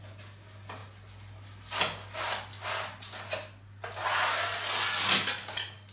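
A metal offset spatula scraping and rubbing on baking paper as it works between a set tart and its paper-lined springform base, with a few short strokes. The base then slides out from under the tart in a longer, louder stretch of scraping and paper rustle.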